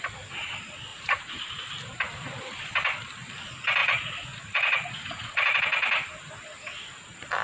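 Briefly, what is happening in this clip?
A frog calling at the stream: after a couple of single clicks, several short bursts of rapid clicking pulses.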